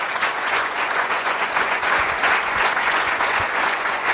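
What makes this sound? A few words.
applause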